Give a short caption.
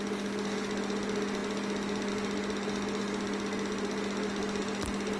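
Film projector running steadily: a continuous motor hum and whirr over a hiss, with a single faint click late on.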